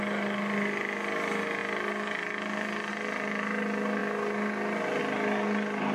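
Diesel pickup truck engine running hard under full load, pulling a weight-transfer sled: a loud, steady drone.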